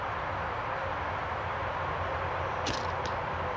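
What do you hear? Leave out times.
A 62-inch traditional bow being shot.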